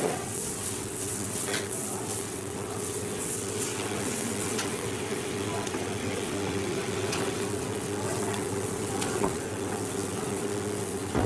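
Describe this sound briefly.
Dosa batter sizzling steadily on a hot flat griddle as it cooks, with a few short knocks and scrapes of the cook's utensils. A steady hum runs underneath.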